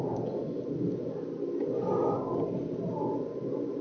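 Steady low background noise, the room tone of a home voice recording, with a few faint wavering tones.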